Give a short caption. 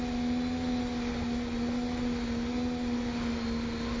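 TBS Discovery quadcopter's electric motors and propellers droning steadily, heard up close from on board, the pitch wavering slightly as the throttle changes.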